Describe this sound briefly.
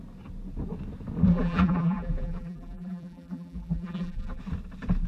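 Human-powered race vehicles passing close by, each pass a swell of tyre and wind noise that rises and falls.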